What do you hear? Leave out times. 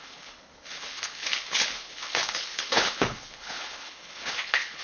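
Plastic bubble wrap crinkling and crackling in irregular bursts as it is pulled off and unwrapped from a stack of hardcover books.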